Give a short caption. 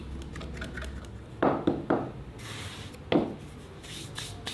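Wood being worked by hand.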